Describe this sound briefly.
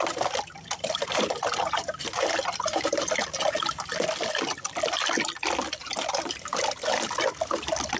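A water-soaked sand slab crumbled by hand over a tub of water, wet clumps and grains dropping into the water with irregular splashes, crackles and trickling.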